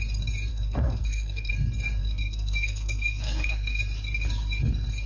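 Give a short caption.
A spoon clinking and scraping against a china bowl while stirring milk and sugar together, with two louder knocks against the bowl.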